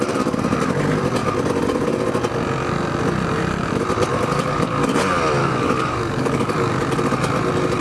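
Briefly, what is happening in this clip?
Kawasaki KX250 dirt bike engine running under way, its pitch rising and falling over and over with the throttle.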